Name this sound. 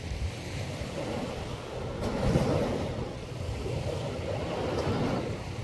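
waves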